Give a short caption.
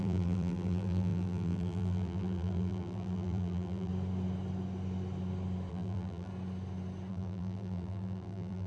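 Kubota DC-70 rice combine harvester running steadily as it cuts and threshes rice, a constant low engine hum.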